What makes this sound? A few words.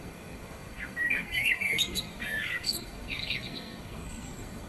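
bird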